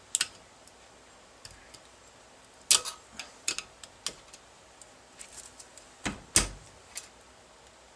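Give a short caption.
Irregular clicks and scrapes of a thin metal pick in a hole of a 3D-printed plastic part, prying out and breaking off the printed support material. A few sharper snaps stand out among the lighter scratching.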